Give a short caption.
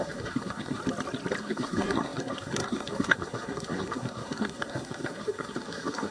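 Underwater recording of a scuba diver's regulator: dense bubbling and crackling from exhaled bubbles that swells and eases.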